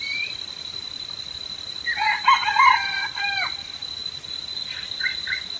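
A junglefowl rooster crows once, a short crow of under two seconds that drops in pitch at its end. A steady high tone runs underneath, and there are a couple of faint brief chirps.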